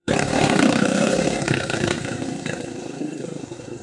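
Small dirt bike's engine running loud as it pulls away, then fading steadily as the bike rides off.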